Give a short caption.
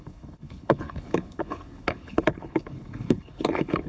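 Irregular clicks, taps and plastic rattles of hand-tool work on a blower motor resistor in its plastic HVAC housing, as the small mounting screws are turned out and the resistor is pulled and swapped.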